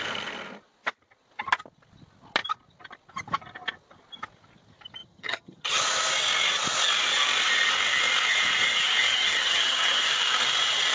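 Angle grinder cutting out, followed by a few seconds of scattered metallic clinks and knocks as a railroad spike is handled in a steel bench vise. About six seconds in, the grinder starts again and runs steadily with its disc grinding against the twisted steel spike.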